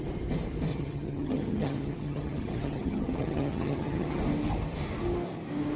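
Electric train running through a station at speed: a loud, steady rush and rumble of wheels on the rails, with a few faint clicks over the rail joints.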